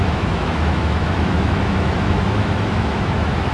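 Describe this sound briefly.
Citroën Saxo 1.6 8V four-cylinder petrol engine idling steadily through its exhaust, a low even drone.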